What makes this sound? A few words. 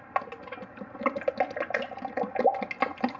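oil pouring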